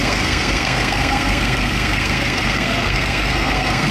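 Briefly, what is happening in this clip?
Mobile LED stage truck running steadily as its hydraulics fold the side panel down into a stage floor.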